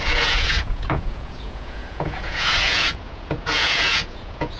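Hand scraper drawn across a wooden board in about four separate raspy strokes, scraping off the old finish, with a sharp click about a second in.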